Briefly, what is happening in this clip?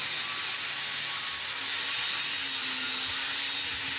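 Angle grinder cutting into a steel moped frame tube: a steady, loud grinding hiss that shifts a little in tone a few times as the disc is moved along the tube.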